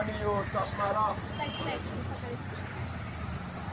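A voice speaks for about the first second, then a steady low engine rumble of a vehicle running nearby carries on alone.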